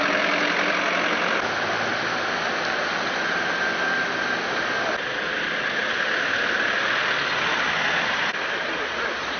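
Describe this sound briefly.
A truck engine idling with a steady hum, amid outdoor yard noise and faint voices.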